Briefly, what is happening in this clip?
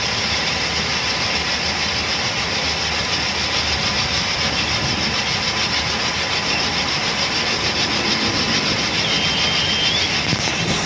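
Yellow rail work vehicle running along the track with a flat wagon: steady engine noise and wheels rolling on the rails, heard from the cab, with a faint steady whine.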